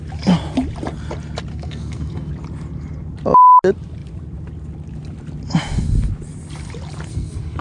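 A short, loud censor bleep, one pure beep tone about halfway through, with the rest of the sound cut out around it. Under it runs a steady low rumble, with a few knocks and splashes.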